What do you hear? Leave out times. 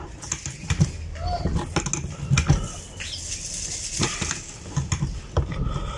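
Steel wrenches clicking and knocking against a hydraulic hose's reusable fitting as the nipple is screwed into the hose, with gloved hands and a work jacket rustling.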